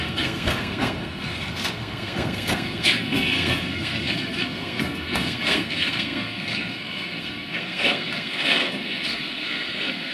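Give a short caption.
Freight train wagons rolling past, wheels clattering irregularly over rail joints above a low rumble.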